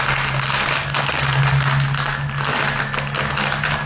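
Crinkling of a deflated foil snack packet being squeezed and felt between the fingers, a rapid, irregular crackle, over a steady low hum.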